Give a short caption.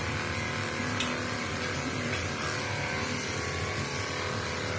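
Electric pet-grooming equipment running with a steady whirring hiss and hum, with a few faint clicks over it.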